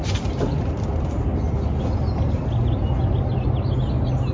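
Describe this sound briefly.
Outdoor backyard ambience: small birds chirping faintly over a steady low hum.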